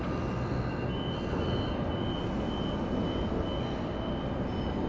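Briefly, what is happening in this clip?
Sydney Trains Millennium (M-set) electric train standing at the platform with a steady low hum.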